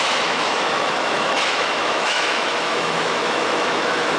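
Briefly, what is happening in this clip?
Toshiba TUE-15 CNC vertical boring mill running under power.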